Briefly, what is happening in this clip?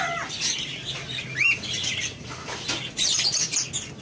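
Many small caged parrots, lovebirds, chirping and chattering in quick scattered calls.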